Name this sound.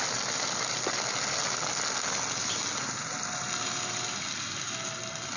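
sizzling pan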